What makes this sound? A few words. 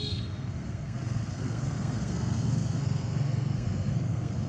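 vehicle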